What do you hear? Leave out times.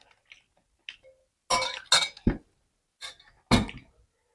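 Steel serving spoons knocking and clinking against stainless steel bowls and plates in a handful of separate sharp strikes.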